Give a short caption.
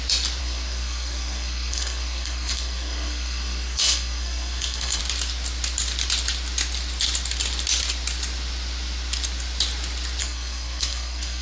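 Computer keyboard being typed on slowly: scattered key clicks with pauses between them, a couple of them louder, over a steady low hum.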